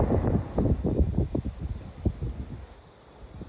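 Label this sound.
machine gun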